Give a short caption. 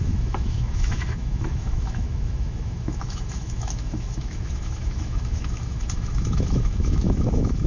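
Wind rumbling on the microphone, uneven and steady in level.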